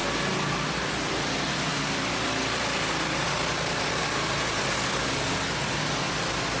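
Motorized concrete buggy's small gasoline engine running loud and steady as the loaded buggy drives close by.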